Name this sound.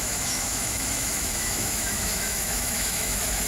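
truck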